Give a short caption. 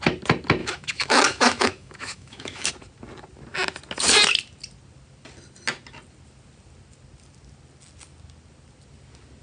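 Hands rubbing and handling a filled rubber balloon.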